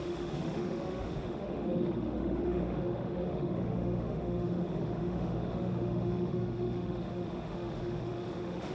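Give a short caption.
Steady machine drone with several held low hum tones from a parked airliner and its jet bridge ground equipment.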